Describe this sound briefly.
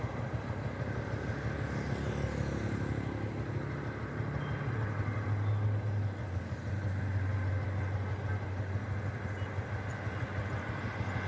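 Motorcycle engine running steadily while riding on a highway, with road and wind noise around it.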